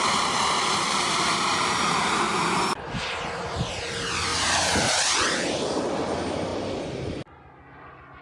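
Radio-controlled model airplanes' motors in three abrupt cuts. First a loud, steady running sound with a high whine. Then a model plane passes close and loud, its sound sweeping down and back up. Last comes a fainter steady drone from a model flying high.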